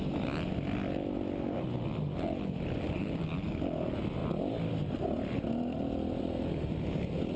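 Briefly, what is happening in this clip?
Yamaha YZ250F's 250cc four-stroke single-cylinder engine revving hard while being ridden, its pitch climbing and dropping back over and over as the throttle opens and shuts.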